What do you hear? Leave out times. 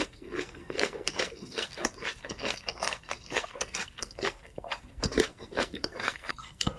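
Close-miked chewing, crunching and wet mouth sounds of someone eating, made of many quick clicks and crackles.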